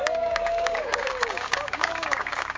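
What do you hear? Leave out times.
A small group of people applauding, with many sharp individual hand claps and voices calling out over them.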